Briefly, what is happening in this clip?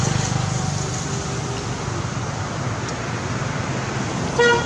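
Road traffic: a steady low engine rumble that swells as vehicles pass. Later on, one short horn toot stands out as the loudest sound.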